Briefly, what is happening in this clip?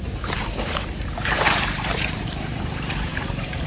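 Shallow muddy floodwater sloshing and splashing as a person wades and gropes by hand through grass and mud for fish, with short splashes now and then over a steady low rumble.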